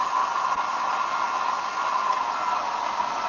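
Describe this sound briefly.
Handheld hair dryer blowing steadily with a whine, drying freshly applied chalk paste.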